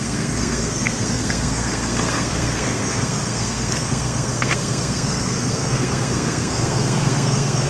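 Steady high-pitched insect chorus, with a low steady hum underneath and a couple of faint clicks.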